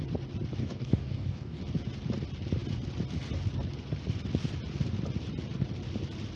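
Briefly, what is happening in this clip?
Steady low rumble of a car driving on wet roads, heard from inside the cabin, with scattered light knocks.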